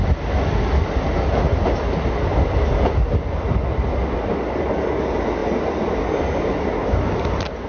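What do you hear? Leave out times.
MEMU electric passenger train running on the track, heard from an open coach doorway.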